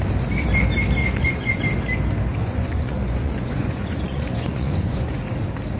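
A small bird gives a quick run of about eight short, high chirps starting about half a second in. Under it runs a low, steady rumble and the patter of walking.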